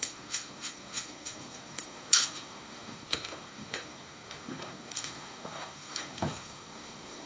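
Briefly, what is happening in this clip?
Hairdressing scissors snipping through held sections of hair in runs of quick, sharp snips with pauses between, chop-cutting the ends.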